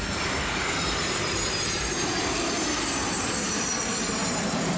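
Twin-engine business jet on low final approach, its jet engines running with a steady rushing noise and a high whine that falls steadily in pitch.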